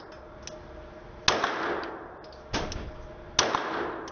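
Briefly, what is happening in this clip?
Glock 17 9mm pistol fired shot after shot in an indoor range, each shot cracking and ringing off in the range's echo.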